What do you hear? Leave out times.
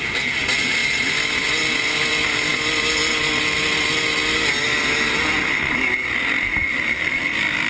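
Single-cylinder two-stroke engine of a 1986 Honda CR250 motocross bike running hard, heard up close from the rider's position.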